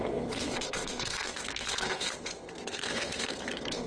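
Crinkling of a trading-card pack's wrapper being handled and torn open: a run of irregular crackles with a short lull about two and a half seconds in.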